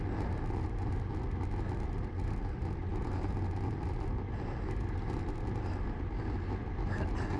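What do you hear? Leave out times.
Steady wind rumble on an action camera's microphone, with tyre noise on the tarmac, as a Canyon Aeroad road bike climbs at a steady pace.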